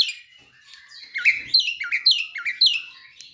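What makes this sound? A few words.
myna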